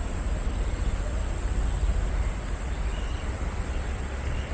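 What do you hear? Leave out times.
Insects droning steadily in the trees: a continuous high, even buzz. Under it runs a low steady rumble, with a few faint short bird chirps here and there.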